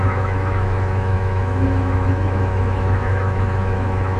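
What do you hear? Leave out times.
Steady electrical hum on the audio line: a constant low drone with several higher steady tones over it, unchanging throughout.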